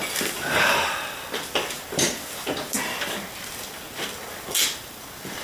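Handling noises as lifting gloves are adjusted and a barbell is gripped: a short rasping rustle about half a second in, then a few scattered sharp clicks and knocks.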